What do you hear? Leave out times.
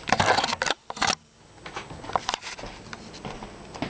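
Camera handling noise.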